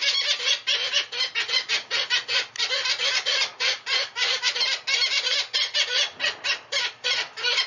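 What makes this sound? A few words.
parrot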